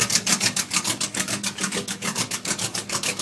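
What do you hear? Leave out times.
4x4 pickup truck's engine running straight-piped, its mufflers cut off so the exhaust is open.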